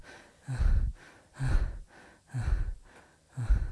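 A person breathing heavily and fast, close to the microphone, about one breath a second.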